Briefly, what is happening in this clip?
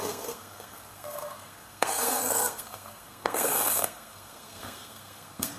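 Chopped onion being scraped off a board into a frying pan of oil.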